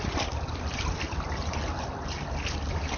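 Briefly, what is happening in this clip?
Wind buffeting the microphone as a steady low rush, with small waves lapping and splashing irregularly at the water's edge.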